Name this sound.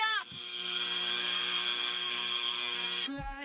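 buzzer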